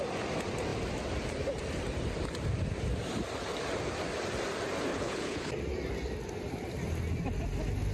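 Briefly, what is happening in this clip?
Ocean surf washing up the sand with wind on the microphone.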